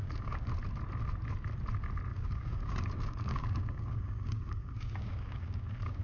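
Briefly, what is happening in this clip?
Wind rushing over the microphone of a camera riding on a mountain bike in motion, with clicks and rattles from the bike over rough ground.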